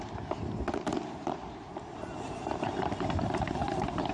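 Fireworks going off: sharp bangs of aerial shells bursting in the first second and a half, then dense rapid crackling from about three seconds in, as ground-level sparkling effects fire.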